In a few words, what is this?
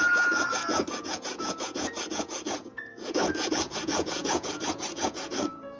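file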